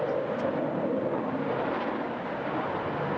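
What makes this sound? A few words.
jet aircraft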